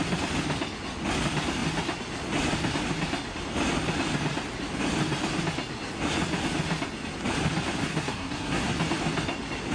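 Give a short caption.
Freight train container wagons rolling past close by, their wheels clattering over the rail joints in an even, repeating clickety-clack rhythm.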